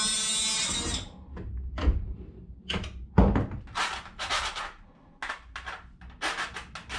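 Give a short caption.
Ryobi angle grinder cutting through metal wiring channel with a cut-off wheel.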